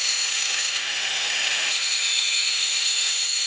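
Angle grinder with a thin cutoff disc cutting through steel: a loud, steady high-pitched whine with grinding noise, somewhat stronger around the middle. It is cutting off excess metal at the sway bar mount once the relocation kit is bolted in.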